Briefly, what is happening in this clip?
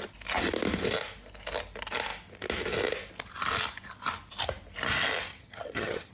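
A person biting and chewing crunchy frozen frost and refrozen ice chunks: a fast, irregular run of crisp crunches.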